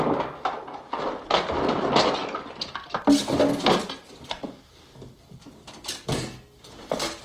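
Rummaging clatter and wooden knocks from things being tossed about in a wooden toy chest, followed by a few separate thumps and sharp knocks.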